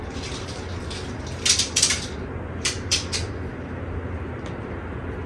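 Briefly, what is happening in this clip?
Hookah parts and hose being handled and fitted together: scattered light clicks and knocks of metal and plastic.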